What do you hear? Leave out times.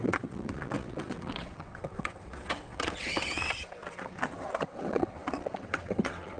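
Skateboard wheels rolling over concrete with a low rumble, broken by many sharp clacks of the board hitting the ground and a metal rail during tricks.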